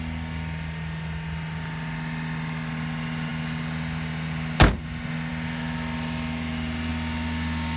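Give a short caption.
Subaru Sambar kei truck engine idling steadily.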